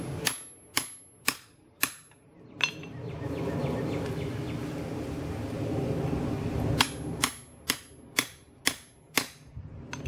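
Hand hammer striking a chisel held against a hot steel bar on an anvil block: two runs of sharp metal-on-metal blows, about two a second, each with a brief high ring. A steady low noise fills the pause between the runs.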